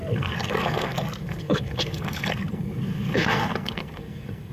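Hands scooping through mud and water in a small hole full of trapped fish: wet sloshing and squelching, with two louder wet slaps, about two seconds apart, the second the loudest.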